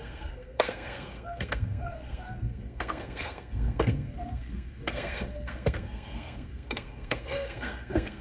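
Plastic spatula sliding under pancakes and flipping them on an electric griddle: quiet scrapes and light taps scattered throughout.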